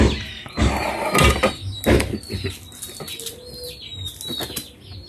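Small birds chirping, with several short scuffs and knocks in the first two seconds.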